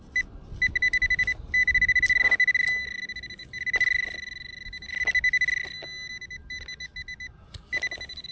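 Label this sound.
pinpointer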